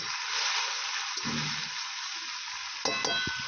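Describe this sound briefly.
Water poured into a hot metal kadai of fried potato, tomato and onion, sizzling and hissing loudly.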